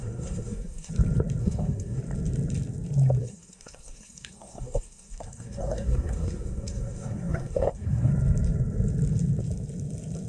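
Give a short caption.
Underwater water noise picked up by a diver's camera.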